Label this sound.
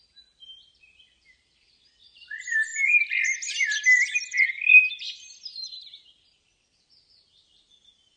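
bird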